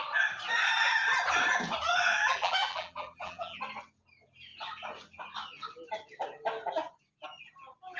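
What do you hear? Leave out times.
A flock of chickens clucking, with roosters crowing several times in long loud calls.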